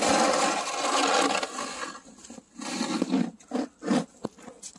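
Snow shovel scraping through heavy, slushy snow: one long loud scrape just after a sharp knock at the start, then several shorter scrapes and crunches.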